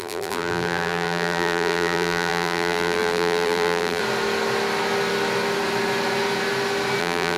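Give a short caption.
Electric stand mixer with a wire whisk: a few clicks and knocks as its head is set in place.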